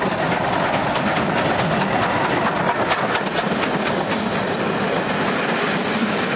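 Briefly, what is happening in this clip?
BR Standard 2-6-4T steam tank locomotive and its train of coaches passing close by at speed, the wheels clattering over the rail joints.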